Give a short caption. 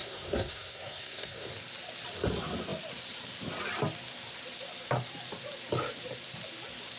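Seasoned, skinless chicken thighs frying in olive oil in a cast iron skillet on medium heat: a steady sizzle with a handful of sharper pops scattered through it.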